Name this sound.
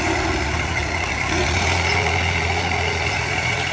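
tractor engine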